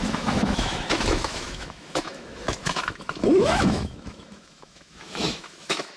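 Rustling of tent fabric and clothing with irregular knocks and scrapes as a bucket and a lamp are set down on the ice inside an ice-fishing tent, loudest about three and a half seconds in and dying down near the end.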